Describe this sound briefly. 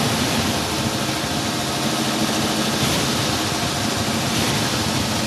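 Wall saw running and cutting through a wall: a loud, steady noise.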